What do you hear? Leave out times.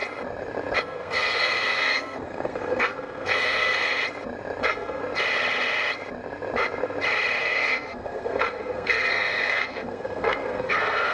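CNC lathe turning a brass bar: the cutting tool scraping the spinning brass with a steady, high-pitched hiss over the spindle's whir.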